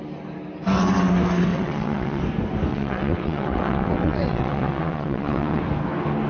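Engine drone of racing cars at a circuit, steady and low, which jumps abruptly to a louder mix of engine noise and voices about half a second in.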